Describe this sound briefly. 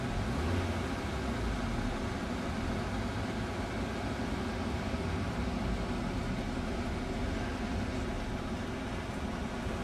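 Car engines running at low speed as several cars roll slowly past, a steady rumble with no sharp revs.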